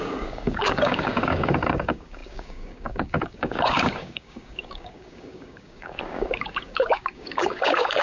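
Water splashing and sloshing beside a kayak, with scattered clicks and knocks, as a small musky is lowered into the water and released by hand. The splashing comes in uneven spells, busiest about two-thirds of the way through.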